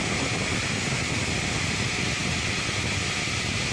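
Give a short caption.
Granite block-cutting saw machine running, a loud, steady noise with a strong hiss.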